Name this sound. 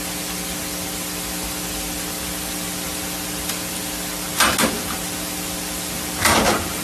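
room hum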